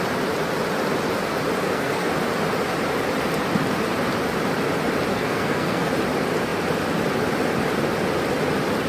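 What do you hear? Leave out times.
Muddy flash-flood torrent rushing in heavy rain after a cloudburst, a loud steady noise of water.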